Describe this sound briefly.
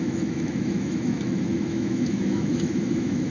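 Steady low rumble of a jet airliner's cabin, engine and air noise heard from inside the plane as it taxis.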